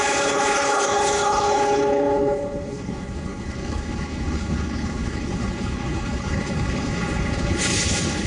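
CC 206 diesel-electric locomotive sounding its air horn: one long multi-tone chord that cuts off about two and a half seconds in. After it comes the steady low rumble of the approaching locomotive, with a short hiss of air near the end.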